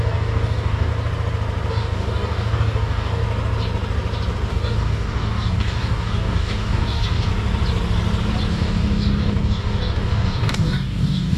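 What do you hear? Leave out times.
Yamaha Aerox 155 scooter's 155cc liquid-cooled, fuel-injected single-cylinder engine idling steadily, with a few light clicks over it.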